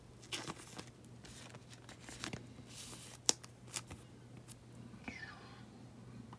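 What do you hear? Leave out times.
Trading cards being handled by hand: scattered light clicks, slides and rustles of card stock.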